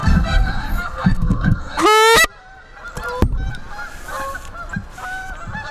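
Geese honking steadily in many short, repeated calls, with one loud, close honk about two seconds in and a sharp knock about a second later.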